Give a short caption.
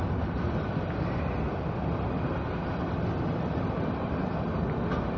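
Freight train cars rolling steadily past over a road crossing: a continuous low rumble of steel wheels on the rails.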